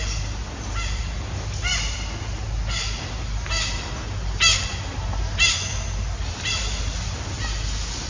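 An animal calling over and over in short, high, arched notes, about one a second, over a low steady hum.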